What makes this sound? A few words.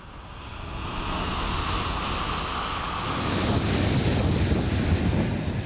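sea waves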